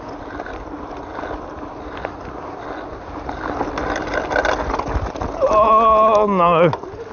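Mountain e-bike climbing a steep gravel track: a steady rush of wind and tyre noise with small crunches and ticks from the gravel. About five and a half seconds in, a person's drawn-out voiced sound lasts about a second, wavering and falling at the end.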